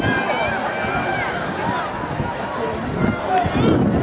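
Overlapping chatter of several people talking at once, with no single voice clear enough to make out words.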